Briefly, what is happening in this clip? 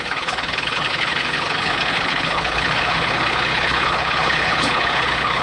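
A large vehicle's engine running steadily.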